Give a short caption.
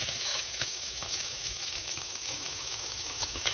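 Whole fish sizzling on a flat-bar iron grill over very hot charcoal embers: a steady high hiss with many small crackles and pops.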